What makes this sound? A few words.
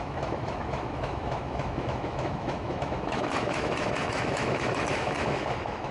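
bangs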